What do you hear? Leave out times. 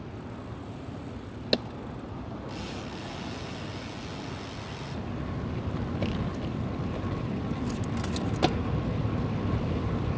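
Road traffic noise.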